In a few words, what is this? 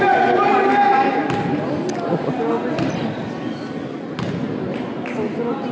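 basketball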